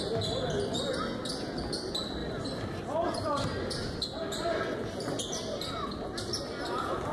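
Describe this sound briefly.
Basketball bouncing on a hardwood gym floor during play, over crowd chatter in a large echoing gym.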